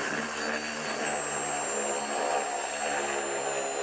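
Cordless drill running steadily at full speed as it drills the metal bracket into the truck bed, a high whine that sinks slightly in pitch and cuts off near the end.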